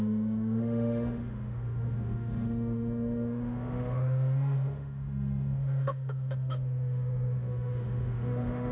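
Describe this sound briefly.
A 2015 Subaru WRX's turbocharged flat-four pulling under throttle through a catted TurboXS J-pipe, heard from inside the cabin with the windows down.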